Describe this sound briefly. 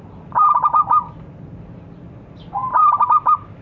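Zebra dove (perkutut) cooing: short phrases of fast, rapidly repeated coo notes, over and over with brief pauses between them.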